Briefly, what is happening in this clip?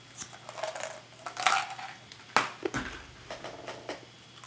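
Baseball trading cards and packs being handled and flipped through: scattered soft rustles, slides and light taps.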